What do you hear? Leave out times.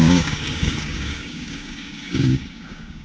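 Dirt bike engine blipped in short throttle bursts.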